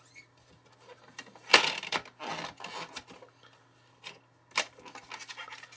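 Hands handling a plastic toy and fabric swatches: a sharp plastic click, then rubbing and scraping of fabric against plastic for about a second and a half, followed by a few scattered clicks as the lid is shut.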